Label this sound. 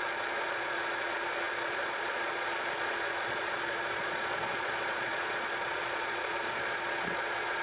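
car engine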